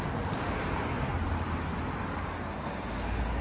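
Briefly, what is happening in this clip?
Road traffic passing: several vehicles go by one after another, each swelling and fading.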